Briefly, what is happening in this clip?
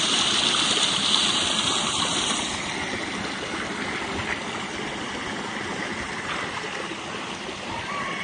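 Storm runoff after a hailstorm.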